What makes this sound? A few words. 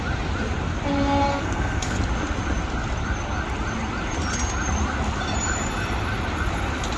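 siren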